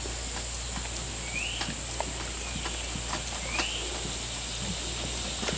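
Gray wolf licking ice cream from small cups in a metal pan, with scattered soft clicks and taps. A steady insect buzz runs behind it, and a bird gives a short rising chirp twice.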